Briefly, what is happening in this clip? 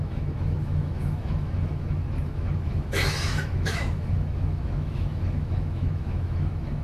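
Leyland O.680 six-cylinder diesel of a Bristol RELL6L single-deck bus idling with a steady low drone.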